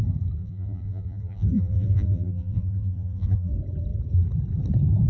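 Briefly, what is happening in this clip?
Muffled underwater sound of a scuba diver's exhaled bubbles from the regulator.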